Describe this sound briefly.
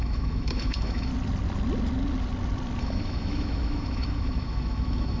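Steady low mechanical drone with a faint hum.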